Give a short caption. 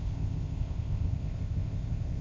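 Chevrolet K10 pickup's engine idling steadily.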